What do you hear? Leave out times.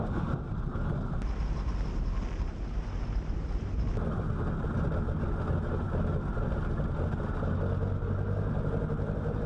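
Aircraft radial piston engine running at low power during a taxi on grass: a steady, rumbling drone.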